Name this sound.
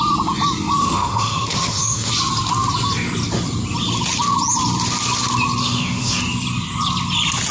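bird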